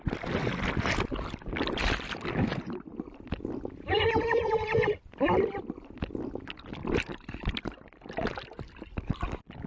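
Water sloshing and bubbling, with a man's singing voice holding a drawn-out note through it twice: once about four and a half seconds in and again near the end.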